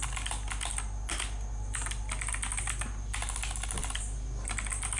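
Typing on a computer keyboard: quick runs of key clicks broken by short pauses, over a faint steady low hum.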